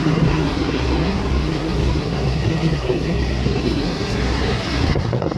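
Car driving on an asphalt road: steady engine and tyre rumble. About four and a half seconds in, wind starts buffeting the microphone in gusts.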